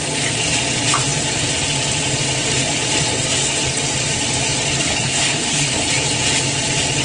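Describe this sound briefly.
Tap water running into a sink while a brush scrubs the hard shells of live crabs, a steady wet hiss of water and bristles.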